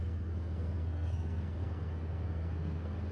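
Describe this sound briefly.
A heavy vehicle running, a loud, steady deep rumble that swells and eases slightly.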